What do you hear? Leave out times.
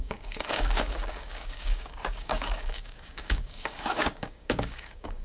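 Plastic shrink-wrap being torn and crinkled off boxes of trading cards.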